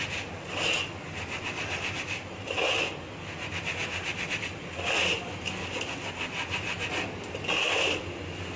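Hands rubbing coarsely ground poha (flattened rice) with ghee and sugar against a brass plate: a soft, gritty rubbing that swells louder about every two to three seconds as the mixture is worked together.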